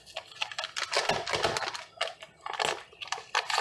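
Paper gravy-mix packets being handled, an irregular run of crinkling and rustling with sharp crackles.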